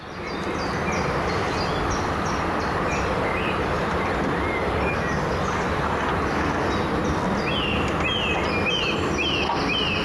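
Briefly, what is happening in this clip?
Outdoor ambience with a steady background hiss and songbirds singing series of short repeated chirps.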